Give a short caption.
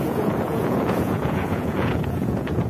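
Loud wind rushing over the microphone of a moving motorcycle.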